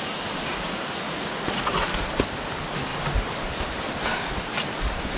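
Heavy, steady breathing of a hiker climbing a trail under a load, with a few short clicks of steps or a walking stick, over a faint steady high-pitched tone.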